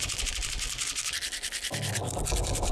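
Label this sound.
toothbrush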